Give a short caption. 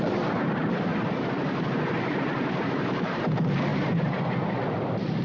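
War-film battle soundtrack: a continuous barrage of artillery shell explosions and gunfire, with tank guns firing.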